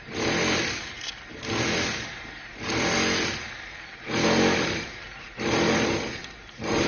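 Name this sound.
wasp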